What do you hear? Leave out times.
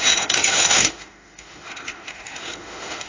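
Via ferrata climbing gear, carabiners and lanyard on the steel safety cable, handled during a climb. Two short stretches of rubbing and scraping.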